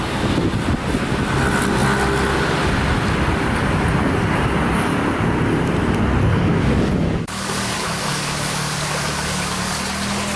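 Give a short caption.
Street background noise: a steady low rumble of traffic.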